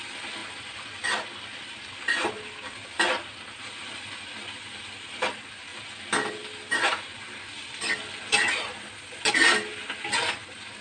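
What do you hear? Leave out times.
Eggplant pieces sizzling as they fry in a stainless steel wok, with a metal spatula scraping and clanking against the pan as they are stirred.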